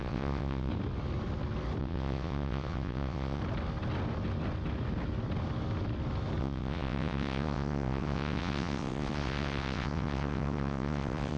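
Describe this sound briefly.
Honda CRF450X supermoto's single-cylinder four-stroke engine running at road speed, mixed with heavy wind noise on the microphone. A few times the rush drops away briefly, leaving a steadier, lower engine note.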